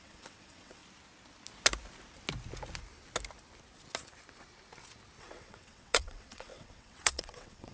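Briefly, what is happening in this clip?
Wooden rods being split with a blade on a wooden block to make thatching spars (scallops).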